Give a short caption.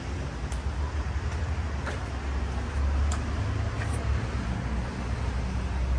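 Steady low rumble of nearby road traffic, with a few faint clicks.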